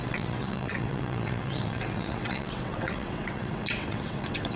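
A person chewing a bite of macaron with the mouth closed: soft, sparse mouth clicks and smacks, one sharper click near the end. A faint steady low hum runs underneath.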